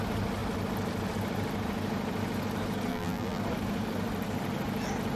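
Boat motor running steadily at low speed, an even low hum with no change in pitch.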